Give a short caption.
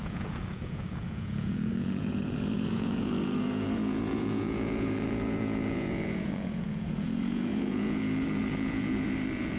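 Yamaha Mio 160cc scooter engine under way, revving up and easing off again and again as it is ridden hard.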